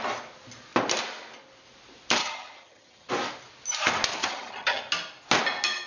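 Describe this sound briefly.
Locking C-clamp pliers being snapped open and set down one after another on a steel workbench: an irregular run of metal clanks and clatters, some of them ringing, as a beaded sheet-metal patch panel is freed from a homemade steel beading jig.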